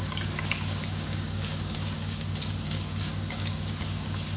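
A hand stirring and squishing a runny mix of eggs, sugar and oil with almonds and raisins in a glazed earthenware bowl: soft, irregular wet squelches and patters over a steady low hum.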